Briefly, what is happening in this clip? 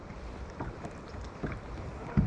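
Small fishing boat on the water.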